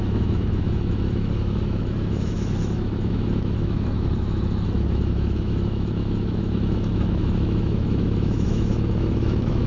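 Triumph T100 Bonneville sidecar outfit's parallel-twin engine running at a steady, even pace while under way, with road and rushing-air noise.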